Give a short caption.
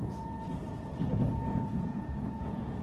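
Interior of a Kawasaki C151 metro train running on the track: a steady low rumble of wheels and car, with a thin steady whine on top.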